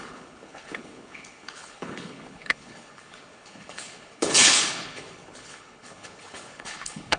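Scattered clicks and knocks from people moving about, with sharp clicks near the three-second mark and near the end, and a loud half-second scrape or rustle about halfway through.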